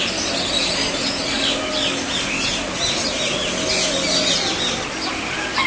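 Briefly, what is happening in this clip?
Many small birds chirping and twittering together, a busy chorus of short high calls.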